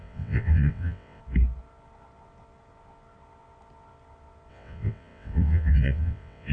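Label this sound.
keyboard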